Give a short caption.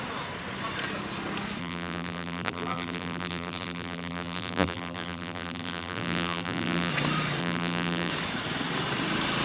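Street sounds: motorcycle and car engines running over a steady traffic background, with indistinct voices of people nearby.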